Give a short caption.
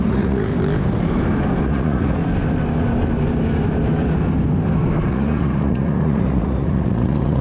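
ATV engine running under way on a muddy trail, its pitch rising and falling with the throttle.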